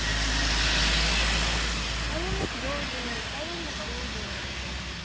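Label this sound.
truck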